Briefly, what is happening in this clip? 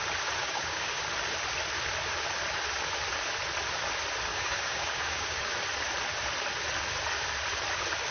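Small forest stream flowing, a steady rush of running water with no change.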